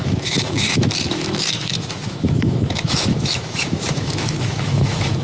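Nylon tent fabric and mesh rustling and crinkling as the tent is handled and a pole is fed into its sleeve, with a few sharper scratchy bursts about half a second in.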